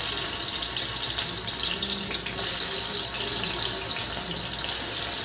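A rohu fish steak sizzling in hot oil in a kadai, a loud steady hiss that starts suddenly as the piece goes into the oil.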